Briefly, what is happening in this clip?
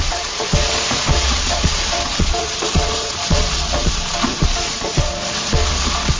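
Garlic scapes and fish cake strips sizzling in oil and soy-based sauce in a nonstick wok while being stir-fried, with frequent short taps and scrapes of a silicone spatula against the pan.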